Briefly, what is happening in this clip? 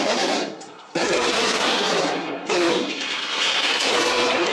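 A battle's dense, near-continuous gunfire, automatic weapons firing in long rapid runs.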